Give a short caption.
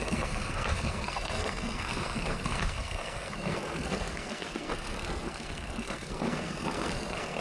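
Mountain bike rolling down a wet, rocky trail: steady tyre and ground noise over stones and leaves, with scattered sharp knocks and rattles from the bike as it hits rocks.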